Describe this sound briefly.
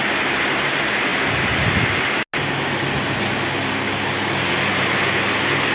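Steady machinery hum and hiss, constant throughout.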